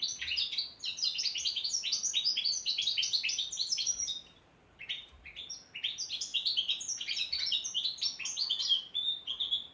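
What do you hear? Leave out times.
A four-month-old hybrid finch (a 'bastard' or mule) singing.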